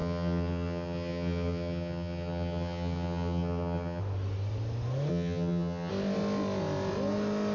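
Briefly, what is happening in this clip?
Honda CBR600F4's inline-four engine heard from the rider's seat, holding a steady note.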